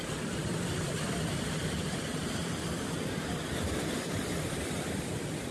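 Sea waves breaking and washing in: a steady rush of surf with a low rumble, swelling a little about a second in and again around four seconds.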